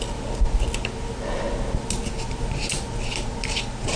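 A small screwdriver backing a tiny Phillips screw out of a model locomotive's chassis: light scraping, then a run of short sharp clicks in the second half.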